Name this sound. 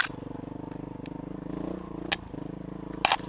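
dirt bike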